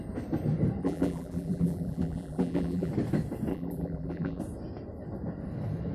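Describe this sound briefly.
Electric commuter train running, heard from inside the front car: a steady rumble of wheels on rail, with irregular clicks and clacks from the wheels passing over the track.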